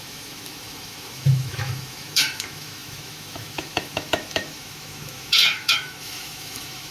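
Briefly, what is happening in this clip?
Fried onions and ginger-garlic paste sizzling gently in oil in a large metal pot, with scattered metal clinks of utensils against the pot.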